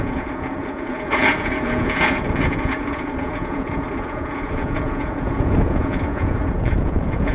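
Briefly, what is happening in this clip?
Liebherr tower crane slewing, heard from a camera on its jib: a steady mechanical hum of the turning crane under wind rushing over the microphone.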